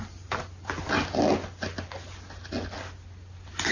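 Soft rustling of a large piece of cross-stitch fabric being unfolded and handled, in a few short, quiet bursts.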